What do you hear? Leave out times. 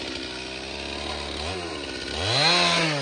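Stihl two-stroke chainsaw running, its engine pitch repeatedly rising to full throttle and dropping back.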